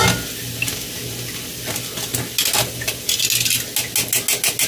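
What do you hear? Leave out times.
Metal tongs and a wire mesh strainer clicking against a stainless steel frying pan as fried fishballs are lifted out of the oil: a few separate clicks.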